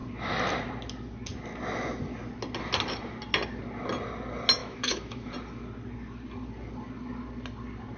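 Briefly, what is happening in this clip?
Steel spanners clicking and clinking against a bicycle bottom bracket's lock ring and adjustable cup as the lock ring is tightened, with a scatter of light metallic clicks.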